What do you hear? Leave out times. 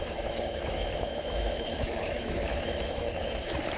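Outboard motor of an inflatable boat heard underwater beside its guarded propeller: a loud, dense rush of churning water and engine.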